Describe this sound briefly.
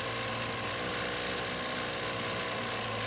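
Johnson 15 hp outboard motor running in a test tank, its propeller churning the water.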